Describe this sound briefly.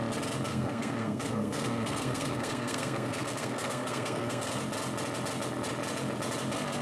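A 200cc drag-racing motorcycle engine runs loudly and steadily.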